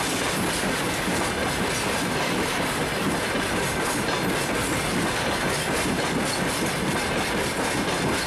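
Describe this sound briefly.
Freight train of open gondola wagons rolling past, a steady rumble and rattle with the wheels clacking rapidly over the rail joints.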